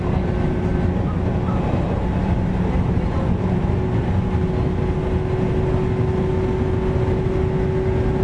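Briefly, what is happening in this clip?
Interior running sound of a JR 413 series electric train, heard from inside motor car KuMoHa 413-5: steady rumble of the wheels on the rails, with a motor hum slowly rising in pitch as the train gathers speed. The air conditioning runs loudly underneath.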